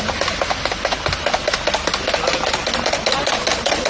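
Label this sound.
horse hooves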